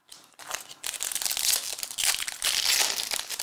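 Crinkling and tearing of a foil trading-card pack being opened by hand: a dense crackle of small clicks that swells twice in the second half.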